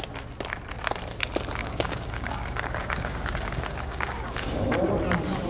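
Sparse, scattered hand claps from a small crowd over a low steady hum, with faint voices in the background near the end.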